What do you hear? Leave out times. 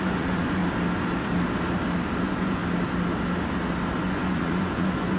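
Ship's engine running, heard on deck: a steady low hum under a constant rushing noise.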